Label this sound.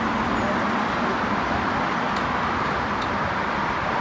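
wind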